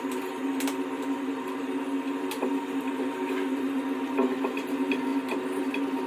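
Screwdriver turning the seat-hinge fixing screw on a ceramic toilet: scattered light ticks and clicks, with one sharper click about four and a half seconds in, over a steady hum.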